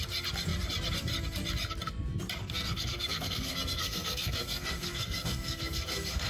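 Wire balloon whisk beating eggs in a mixing bowl: fast, rhythmic scraping and rattling of the wires against the bowl, with a brief pause about two seconds in.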